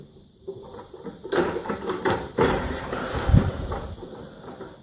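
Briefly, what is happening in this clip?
Repeated clicks and knocks of a toilet cistern's plastic push-button and lid being pressed and worked by hand, as the flush sticks.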